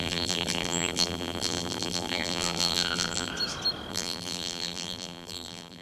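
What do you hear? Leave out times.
Outdoor ambience.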